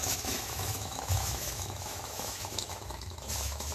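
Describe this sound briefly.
Hot water pouring in a thin stream from a metal kettle into a small metal teapot, a steady trickling splash.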